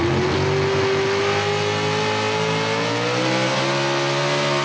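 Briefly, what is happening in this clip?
Pro stock four-wheel-drive pulling truck's engine at full throttle, loaded by the weight sled.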